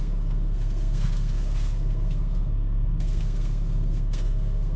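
Steady low rumble of a semi truck's diesel engine running.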